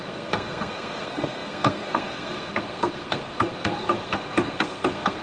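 Light metal-on-metal taps, each ringing briefly, struck on the drive end of an old 12 V Tata truck starter motor during repair. Scattered at first, then a steady run of about four taps a second from about halfway.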